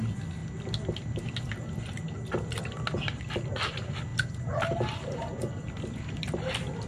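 Hands kneading and rubbing slimy malabanos eels in vinegar to strip off the slime: irregular wet squelches and clicks, with a few short squeaks about halfway through.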